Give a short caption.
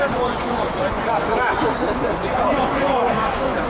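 Football players shouting across an outdoor pitch.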